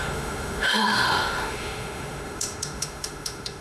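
A woman's short voiced sigh, falling in pitch, about a second in. Near the end, a quick run of about eight sharp clicks, roughly five a second.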